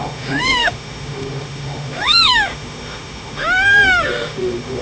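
Three short, high-pitched cat mews, each rising then falling in pitch, spaced about a second and a half apart.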